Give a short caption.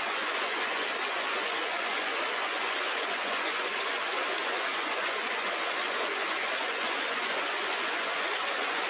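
Sudden summer rain shower falling steadily: an even hiss of rain, with a few faint ticks of drops.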